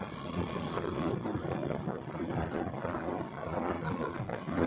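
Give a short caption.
Continuous uneven rumbling of a moving vehicle during a ride, with wind on the microphone.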